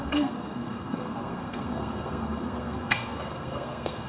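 Steady roar of a glassblowing studio's gas-fired glory hole and furnace. About three seconds in there is one sharp clink with a brief ring, like metal tools or a blowpipe striking.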